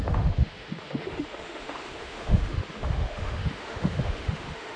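Water lapping and splashing, with a few low irregular bumps.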